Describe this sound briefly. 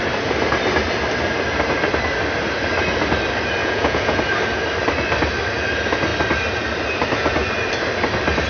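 Freight train of tank cars rolling past: a steady rumble with the clickety-clack of wheels over rail joints and a faint, thin high squeal from the wheels.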